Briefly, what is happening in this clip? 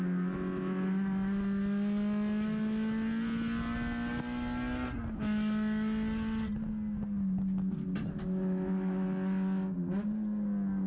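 Honda Civic race car's four-cylinder engine heard from inside the stripped cabin, revving hard and climbing in pitch through the gears.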